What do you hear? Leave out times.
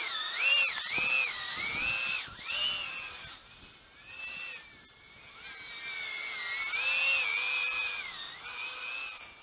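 Eachine Aurora 90 micro quadcopter's motors whining as picked up by its onboard camera. The pitch rises and falls constantly with throttle.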